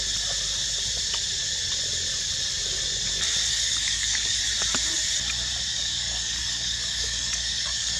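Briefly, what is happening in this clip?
Steady high-pitched drone of a forest insect chorus, unchanging throughout, with a few small clicks from hands handling food.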